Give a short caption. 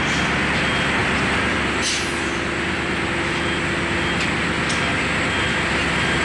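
A steady engine noise with a constant hiss over it and a few faint clicks, not changing much throughout.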